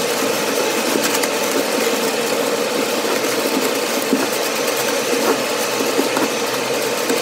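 Thin tissue paper rustling and crinkling as it is gathered and scrunched around a jar by hand, with small scattered crackles and one sharper click about halfway through, over a steady low hum.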